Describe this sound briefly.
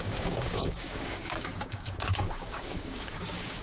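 Scattered light clicks, taps and knocks of plastic interior trim being handled and pressed into place while a Land Rover Discovery 2's centre console is refitted, with a few sharper clicks among them.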